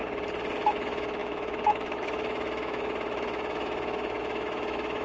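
A steady low hum with three short, high beeps about a second apart near the start, laid over an intro title card.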